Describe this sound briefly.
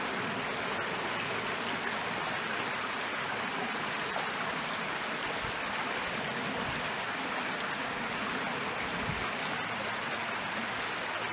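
Steady rush of a small creek flowing, an even water noise that does not change.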